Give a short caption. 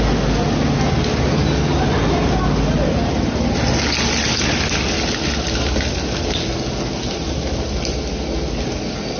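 Urad dal vadas deep-frying in hot oil.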